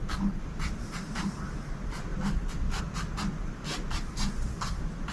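Fine paintbrush tip tapping and dabbing on a canvas, a quick, irregular run of small ticks as dots of paint are set down.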